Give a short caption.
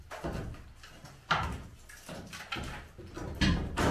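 Timber formwork being stripped from a cast concrete slab with a long steel pry bar.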